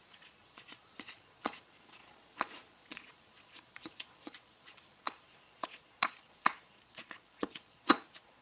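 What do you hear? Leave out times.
Stone pestle pounding a wet chilli paste in a stone mortar.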